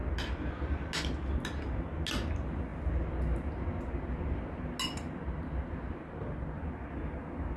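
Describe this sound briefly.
Metal spoon clinking and tapping against a glass bowl and a glass baking dish while spooning tomato sauce: irregular light clinks, a few sharper than the rest.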